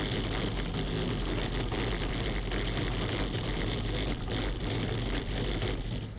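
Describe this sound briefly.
Bicycle riding over cobblestones: a loud, dense rattling and vibration.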